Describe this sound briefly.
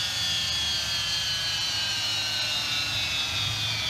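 Steeda's Mustang race car running on a chassis dyno: a steady engine drone under a high whine that falls slowly in pitch as the car winds down.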